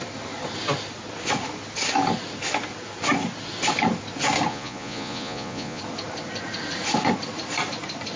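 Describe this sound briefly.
Wet hands working soft clay on a spinning potter's wheel, heard as faint, irregular clicks and small wet slaps as the clay wall of the pot is pressed and shaped.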